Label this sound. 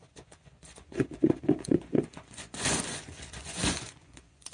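bag rustling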